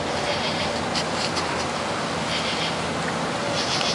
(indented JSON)
{
  "title": "New River, NC, USA - Howards Knob",
  "date": "2015-09-23 15:10:00",
  "description": "Overlook on Howards Knob: Wind blowing, crickets, beautiful fall day.",
  "latitude": "36.23",
  "longitude": "-81.68",
  "altitude": "1328",
  "timezone": "America/New_York"
}